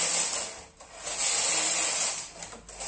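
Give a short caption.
Brother KH930 knitting machine carriage, coupled to the ribber carriage, being pushed back and forth across the needle beds.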